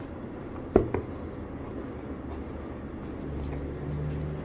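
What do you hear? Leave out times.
Cardboard retail box being handled and opened: a few light taps and knocks.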